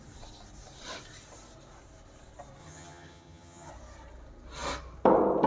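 Cloth duster rubbing across a whiteboard as it is wiped clean, a soft scrubbing sound. About five seconds in there is a sudden much louder sound that dies away.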